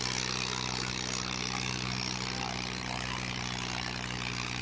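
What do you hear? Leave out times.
Farmtrac 45 tractor's three-cylinder diesel engine running steadily under heavy load, pouring black smoke as it drags two harrows chained in tandem through ploughed soil.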